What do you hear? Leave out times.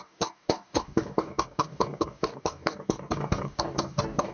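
A pestle pounding roasted peanuts in a white plastic mortar to crush them.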